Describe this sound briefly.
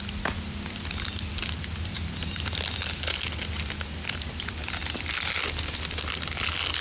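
Thin clear plastic blind bag crinkling and rustling as it is handled and opened, with three sharp clicks.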